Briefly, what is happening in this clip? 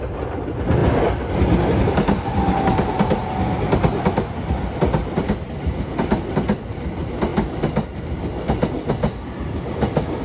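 Electric commuter train's wheels clacking over rail joints as it pulls slowly into a station.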